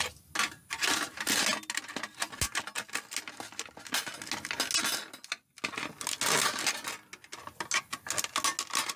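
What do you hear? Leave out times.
Clatter of a computer DVD-ROM drive's sheet-metal case and plastic parts being handled and taken apart with a screwdriver: irregular clicks and rattles with several sharp knocks.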